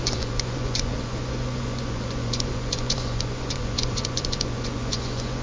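Stylus tapping and scratching on a writing tablet as words are handwritten: scattered light clicks in small clusters over a steady low hum.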